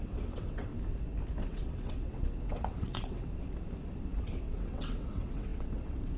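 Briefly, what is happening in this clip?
Close-miked chewing and biting of spicy chicken masala curry and naan, with scattered crisp crunches from raw onion and cucumber salad, over a faint low hum.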